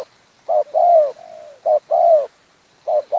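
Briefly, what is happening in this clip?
Spotted dove cooing.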